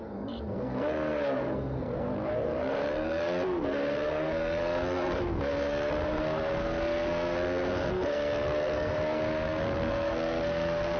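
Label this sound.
motorcycle engine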